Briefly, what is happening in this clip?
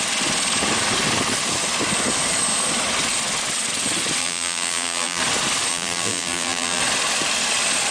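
Air-ambulance helicopter running on the ground before lift-off: its turbine engine runs steadily and the main rotor turns with an even rush, with a thin high turbine whine on top.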